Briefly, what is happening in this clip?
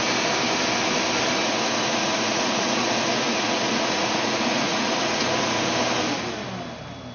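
Skate sharpener's small grinding wheel spinning at speed while it is dressed with a diamond tip to set the radius of hollow.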